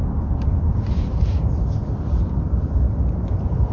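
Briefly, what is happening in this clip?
Shirt-sleeve fabric rubbing and brushing against a body-mounted action camera's microphone, a dense low rumble, with scattered light clicks and ticks from handling the fishing rod and reel.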